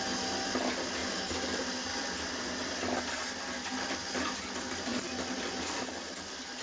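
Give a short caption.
Glass marbles rolling and clattering over the metal parts of a running Meccano marble machine: a dense, continuous metallic rattle of small clicks and clinks.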